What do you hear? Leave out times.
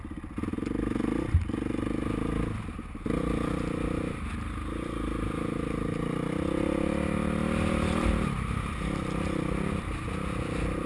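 KTM dirt bike's single-cylinder four-stroke engine running on a trail ride.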